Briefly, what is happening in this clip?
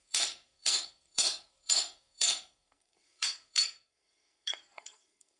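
Hand hammer striking a slitting chisel driven into a red-hot railroad spike on the anvil, slitting the eye.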